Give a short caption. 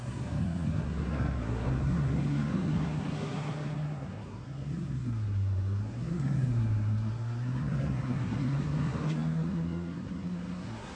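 Bugatti Chiron's quad-turbo W16 engine running at low road speed, its note rising and falling several times as the car accelerates and eases off.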